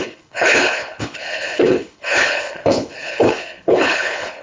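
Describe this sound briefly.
A woman breathing hard and fast after a high-intensity exercise interval: a steady run of quick, heavy breaths in and out, with a few light taps in between.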